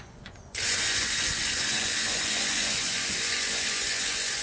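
Cordless 3/8-inch electric ratchet with a 16 mm swivel socket running a bolt on the alternator mount: a loud, steady whir that starts abruptly about half a second in.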